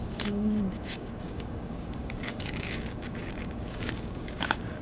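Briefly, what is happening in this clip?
Paper rustling and crinkling as a folded sheet is handled and opened out by hand.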